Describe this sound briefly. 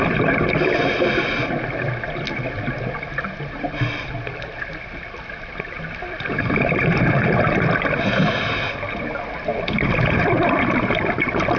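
Scuba diver's regulator breathing underwater.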